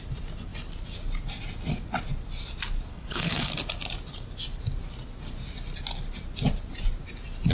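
Playing cards handled on a padded close-up mat during a Zarrow table shuffle done at speed: light clicks and slides of the card packets, a brief rustle of the halves riffling together about three seconds in, and a few sharper taps as the deck is squared and cut near the end.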